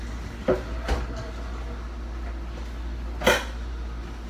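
A cooking pot handled at a kitchen sink, knocking and clanking four times, the loudest about three seconds in, over a low steady hum.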